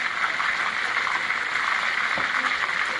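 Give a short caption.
Hot oil sizzling and bubbling steadily around a whole pre-boiled chicken deep-frying in a wide pan.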